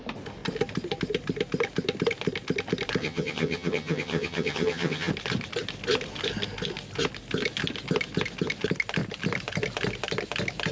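A small hand fuel pump worked in quick, even strokes, making a steady run of clicks several times a second. It is pumping fuel through a blocked engine fuel line to clear it and fill the fuel filter.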